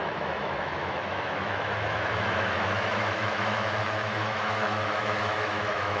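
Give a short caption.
Twin-engine turboprop airplane landing.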